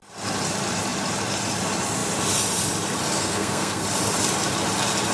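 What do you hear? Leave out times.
Whole sea bass frying in hot oil in a pan.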